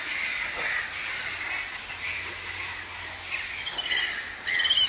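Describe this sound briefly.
Several wild birds calling and singing in overlapping short chirps.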